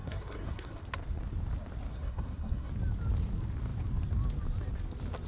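Outdoor wind rumbling on the microphone, with faint distant voices and a few scattered light clicks.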